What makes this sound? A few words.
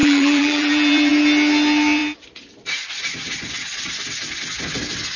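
sanding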